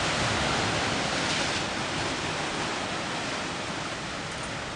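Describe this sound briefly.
Sea surf breaking on a rocky shore.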